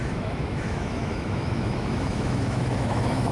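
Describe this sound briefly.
Steady city traffic rumble.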